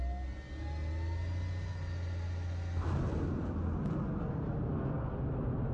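Rocket artillery launch: truck-mounted multiple rocket launchers firing. A deep rumble with a faint rising whine gives way, about two and a half seconds in, to a sudden loud, rough roar of rockets leaving the launchers.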